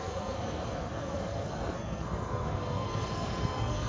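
Steady low rumbling noise with a faint, steady high tone above it, like engine or traffic din.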